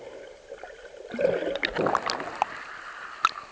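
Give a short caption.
Water splashing and gurgling around a camera being dipped in and out of the water, in uneven surges with a few sharp knocks.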